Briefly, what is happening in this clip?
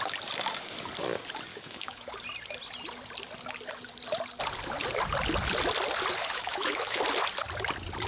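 Camp breakfast being made in metal cookware: a spoon stirring and scraping oatmeal in a small metal pot, and liquid poured into a metal mug and stirred.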